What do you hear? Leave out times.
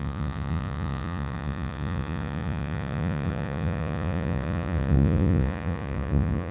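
Kubota M6040SU tractor's diesel engine running steadily under load while it drags a rotary tiller through flooded paddy mud. Wind buffets the microphone in gusts.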